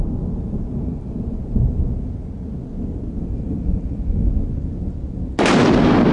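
A low rumble that swells and dips, then a sudden loud boom a little before the end that dies away slowly.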